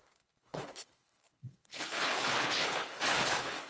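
A single sharp click under a second in, then from about halfway a rustling, scraping handling noise with a few sharper knocks.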